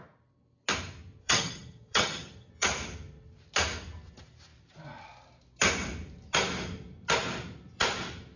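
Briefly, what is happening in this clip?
Small sledgehammer hitting the steel steering knuckle of a 1970 Chevy C10's front drum-brake assembly, hammering at a seized ball joint to break it loose.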